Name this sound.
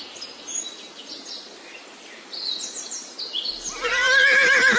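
horse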